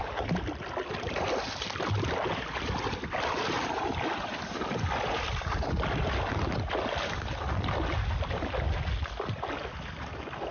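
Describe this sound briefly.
Water splashing and sloshing irregularly as a person swims close to the microphone, with wind on the microphone.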